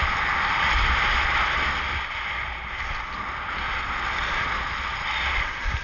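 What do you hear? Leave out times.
Skis hissing and scraping over packed snow on a steady downhill run.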